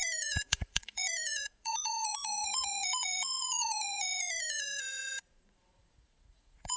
16.02.2009 14:00 billiges mcdonalds werbegeschenk / cheap mcdonalds giveaway
Berlin, Deutschland, February 2009